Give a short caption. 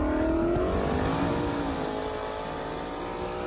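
A car engine under acceleration.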